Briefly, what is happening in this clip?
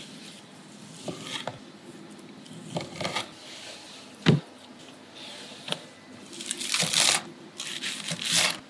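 Kitchen prep sounds: a chef's knife cutting through a block of ham onto a wooden cutting board, with scattered knocks of the blade on the board.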